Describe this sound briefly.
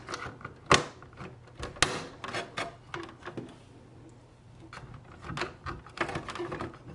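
Sharp plastic clicks and snaps as the blue ink-tank caps of an Epson EcoTank ET-2720 are pushed into place on the ink tank unit, with light handling between them.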